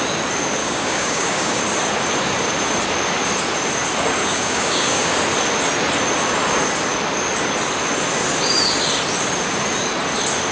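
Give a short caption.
Steady forest ambience: an even rushing noise under a constant high insect drone.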